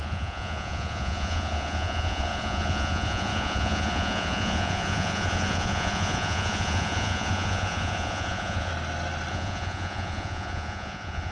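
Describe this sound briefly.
SAME Antares 110 tractor's diesel engine running steadily under load while pulling a disc harrow through ploughed soil.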